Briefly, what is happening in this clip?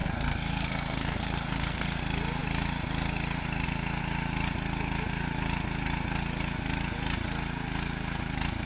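Kirloskar 5 hp petrol power weeder's small single-cylinder engine running steadily under load as its rotary tines churn through soil, with frequent clattering knocks through the engine sound.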